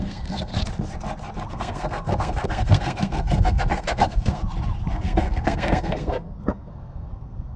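Knife sawing back and forth between the leathery skin and flesh of a rudder fish (nenue) fillet: a rapid run of short scraping strokes that stops abruptly about six and a half seconds in, followed by a couple of light taps.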